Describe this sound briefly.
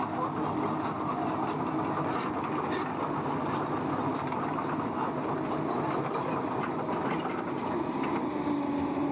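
Komatsu PC200 crawler excavator's diesel engine running steadily under work, with scattered metallic clanks and knocks.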